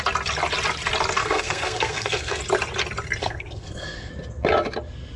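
Fuel pouring from a plastic gas can's spout into a hit-and-miss engine's fuel tank, a splashing pour for about three and a half seconds. One sharp knock near the end.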